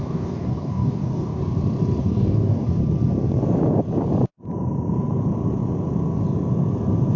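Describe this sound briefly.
Engine and road rumble of a moving vehicle heard from on board.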